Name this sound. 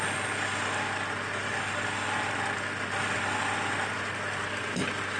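wood lathe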